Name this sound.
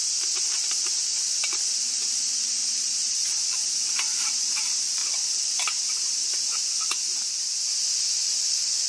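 insects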